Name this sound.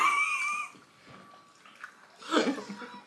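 person whimpering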